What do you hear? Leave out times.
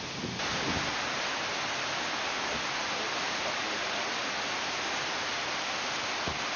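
Loud steady rush of whitewater: a river running fast and high over rapids from a dam release.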